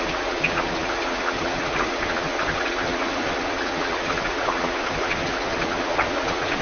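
Steady rain falling, with many individual drops ticking at irregular moments.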